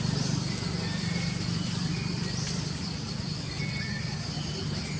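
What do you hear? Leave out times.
Forest ambience.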